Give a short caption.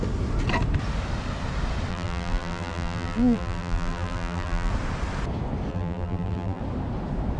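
Outdoor street ambience.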